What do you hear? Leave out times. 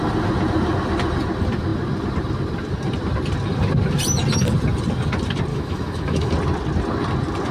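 Selfloader truck driving on a rough dirt road, heard from inside the cab: steady engine and road noise with loose cab parts rattling and clicking.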